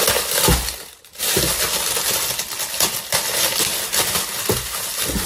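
Packaging being handled and unwrapped: plastic crinkling and rustling, with a few sharp clicks near the middle and a brief pause about a second in.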